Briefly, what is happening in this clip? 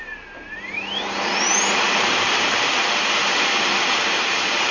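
Siemens X6.0 Extreme Power vacuum cleaner motor on a test run during reassembly, its upper housing still off.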